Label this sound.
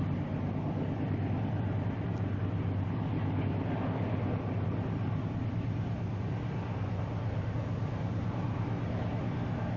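diesel locomotive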